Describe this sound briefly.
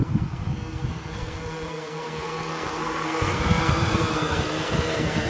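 Quadcopter camera drone flying.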